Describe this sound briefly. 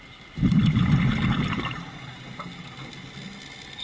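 Scuba diver breathing through a regulator underwater.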